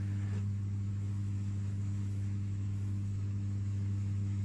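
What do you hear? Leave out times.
Shoe finishing machine running with a steady low hum, its cotton buffing mop spinning while a leather shoe is polished against it.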